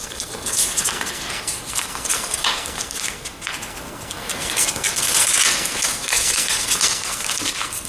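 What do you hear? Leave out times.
A sheet of lined notebook paper being handled and folded by hand.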